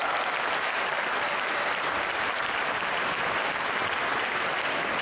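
Audience applauding steadily at the end of a badminton rally.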